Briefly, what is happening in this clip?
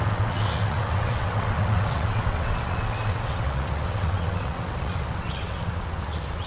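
Outdoor yard ambience: scattered short bird chirps over a steady low rumble.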